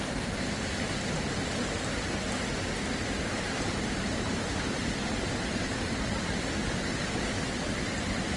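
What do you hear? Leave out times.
Steady rush of a fast, shallow mountain stream running over rocks.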